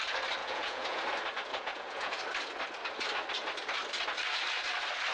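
Subaru Impreza rally car at speed on a loose gravel stage, heard from inside the cabin: a loud, constant rush of tyres on gravel with stones clattering against the underbody and wheel arches, over the engine.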